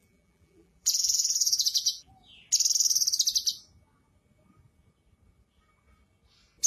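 Female cucak kinoi calling: three loud bursts of rapid, high chattering trill, each about a second long, the last starting near the end.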